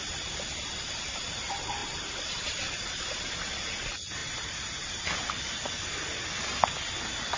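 Steady outdoor background hiss with faint high insect-like chirps repeating in the first couple of seconds, then a few short sharp clicks in the last two seconds.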